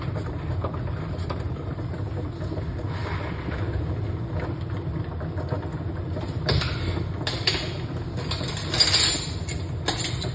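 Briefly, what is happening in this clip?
A covered aluminium cooking pot on a lit stove, making a steady low rumble with a few brief clicks and rattles.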